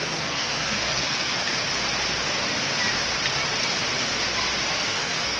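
Heavy rain falling steadily: a dense, even hiss.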